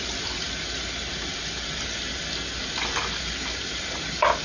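Sink faucet running steadily into a plastic tub that is filling in the basin. A small knock comes about three seconds in, and a sharper knock near the end.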